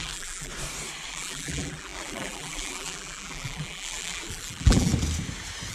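Aerosol spray paint cans hissing steadily as paint is sprayed onto a train's side, with a sudden loud thump about four and a half seconds in.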